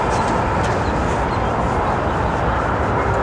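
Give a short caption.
Two GE CW44AC diesel-electric locomotives, each with a 16-cylinder engine, working a freight train at low speed some way off: a steady low rumble.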